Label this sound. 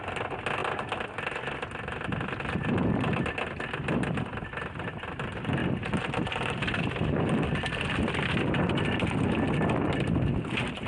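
wind and water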